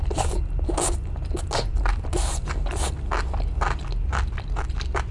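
Close-miked eating: a person biting and chewing fried enoki mushroom skewers in spicy sauce, with many short, irregular crunches and wet mouth clicks.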